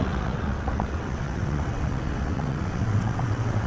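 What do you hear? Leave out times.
Yamaha FZ-07's parallel-twin engine running steadily, started up after a crash to check that it still works.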